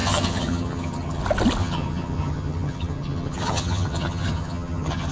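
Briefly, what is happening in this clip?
A hooked peacock bass splashing at the water's surface.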